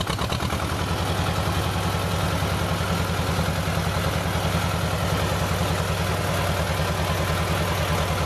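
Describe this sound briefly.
Wheeled tractor's engine running with a steady low beat; it dips briefly.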